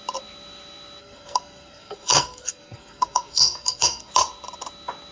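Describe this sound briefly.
Sharp, irregular clicks and taps as the piercing pin on the bottom of an egg steamer's plastic measuring cup is pressed against eggshells to poke small holes in them.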